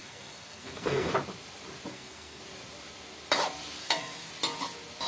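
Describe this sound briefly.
Metal ladle stirring cassava leaves in a metal wok.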